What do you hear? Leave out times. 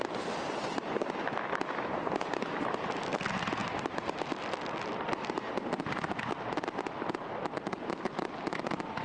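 Aerial fireworks display, a dense, unbroken run of crackling and popping shell bursts one after another.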